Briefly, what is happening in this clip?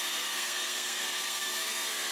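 A pressure washer running, with its steady motor whine and the hiss of a foam cannon spraying snow foam.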